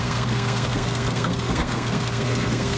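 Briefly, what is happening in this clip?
Car crusher's engine running steadily.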